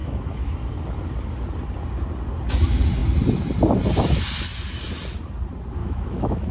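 Train air brakes venting: a loud hiss that starts suddenly about two and a half seconds in and cuts off sharply under three seconds later. A low rumble runs underneath.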